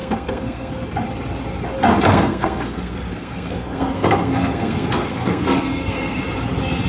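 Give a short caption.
Sumitomo hydraulic excavator working: its diesel engine and hydraulic system drone steadily under load.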